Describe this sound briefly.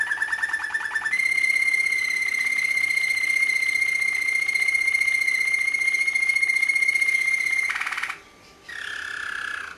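Domestic canary singing: a fast rolling trill.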